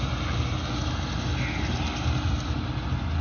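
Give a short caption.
Massey Ferguson 385 tractor's diesel engine running under load as it pulls a toka straw chopper through rice stubble.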